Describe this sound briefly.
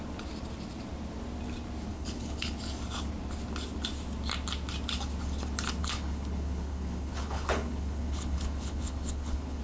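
Plastic spatula scraping and crumbling pressed eyeshadow powder out of a compact.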